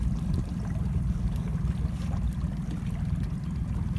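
Water lapping and trickling against the hull of a small boat, under a steady low rumble.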